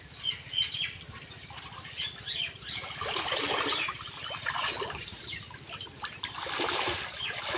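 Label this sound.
water splashing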